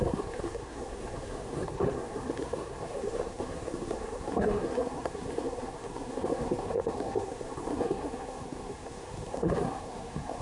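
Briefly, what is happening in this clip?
Water gurgling and bubbling, heard underwater through an action camera's waterproof housing, with scattered sharp knocks.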